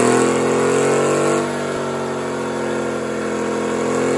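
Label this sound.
diesel engine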